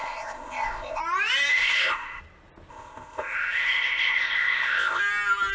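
A domestic cat meowing in two long, drawn-out calls. The first rises in pitch as it ends about two seconds in. The second starts about halfway through and holds, sagging slightly at the end.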